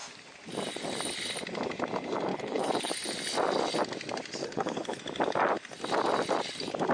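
Spinning reel whirring in uneven spurts as it is cranked to play a hooked fish, starting about half a second in.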